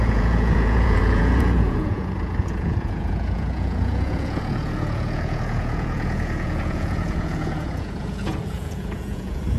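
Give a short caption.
Heavy scrapyard machinery running with a steady low engine drone while a car body is torn apart.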